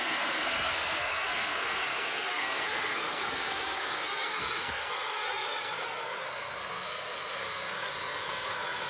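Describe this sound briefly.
The AB6 JetQuad's four small jet engines running: a loud, steady hiss with a whine whose pitch slowly rises and falls as thrust is adjusted to lift the craft and hold it in a hover.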